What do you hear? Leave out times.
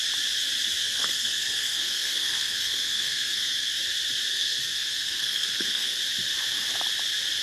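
Steady, unbroken high-pitched insect chorus, the drone of crickets or cicadas in the forest.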